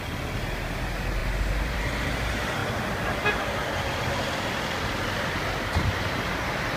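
Distant road traffic: a steady wash of passing vehicles that swells slightly about a second in, with a faint click about three seconds in and a soft knock a little later.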